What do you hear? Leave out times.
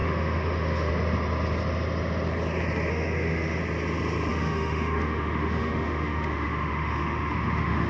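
Diesel engine of a heavy earthmoving machine running steadily under load, getting a little louder a couple of times.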